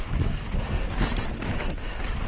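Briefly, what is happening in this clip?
Mountain bike descending a dry, rough dirt trail at speed: heavy wind buffeting on the bike-mounted camera's microphone, with tyres running over dirt and the bike rattling and knocking over bumps.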